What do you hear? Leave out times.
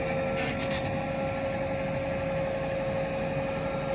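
JCB backhoe loader running steadily with a constant, slightly wavering whine while its backhoe digs a pit and dumps soil. Scattered short knocks and clanks come from the working arm and bucket.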